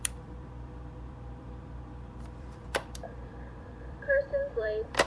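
A few sharp, separate plastic clicks as the power switch on the underside of a BIGmack switch is turned on and the unit is handled. A brief hum of a voice comes near the end.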